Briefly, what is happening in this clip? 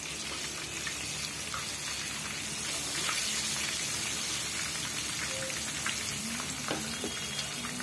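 Battered chicken pieces deep-frying in hot oil in a wok.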